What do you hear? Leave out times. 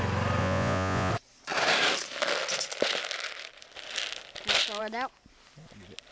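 Side-by-side UTV driving along a rocky dirt trail: a steady low engine drone with tyres crackling over gravel.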